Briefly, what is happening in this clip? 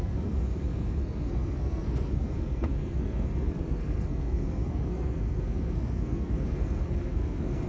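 Steady, low rushing noise inside a jet airliner's cabin in flight, from its turbofan engines and the air streaming past the fuselage.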